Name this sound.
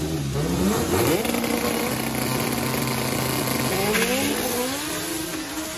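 car engine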